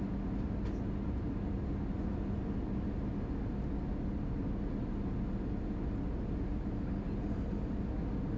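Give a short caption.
Steady cabin noise of an Airbus A320 on its descent, heard from a window seat over the wing: engine and airflow drone with a steady low hum, even throughout.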